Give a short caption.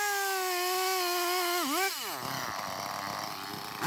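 Two-stroke chainsaw boring and back-cutting into a standing tree trunk.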